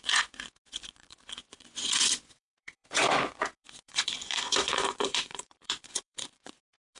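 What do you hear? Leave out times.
Foil wrapper of a Kinder Surprise egg being torn and crinkled open, in short, irregular rustles and crackles.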